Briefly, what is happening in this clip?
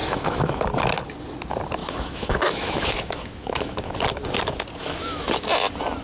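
A quiet start.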